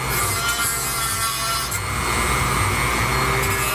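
Handheld rotary tool running and grinding at the edge of a fiberglass landing-gear fairing, a steady whine with scraping, to trim the opening to fit over the gear leg.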